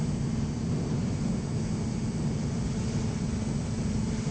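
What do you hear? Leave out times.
Electric motors and propellers of a camera-carrying drone running steadily in flight, heard loud and close from the onboard camera.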